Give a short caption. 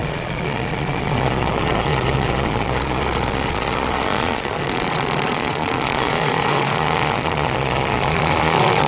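Scale RC construction trucks running, with an engine sound that idles and shifts up and down in pitch several times.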